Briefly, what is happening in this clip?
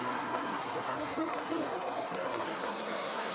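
A pack of Legends race cars running laps on a short oval, their Yamaha motorcycle engines revving high. Several engines sound at once, with pitches sliding up and down as the cars come and go through the corners.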